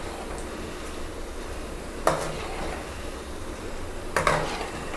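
Ragi-flour spinach pakodi deep-frying in oil in a metal kadai, a faint steady sizzle, while a metal spoon stirs them and scrapes against the pan twice, about two seconds in and again two seconds later.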